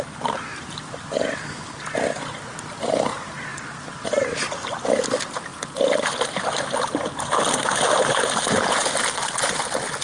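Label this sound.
dog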